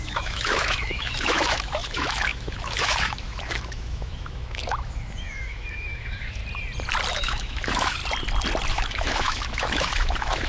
inside the pool, mariborski otok - whirl ... in pool